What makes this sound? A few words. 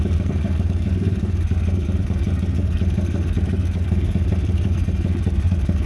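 motorcycle engine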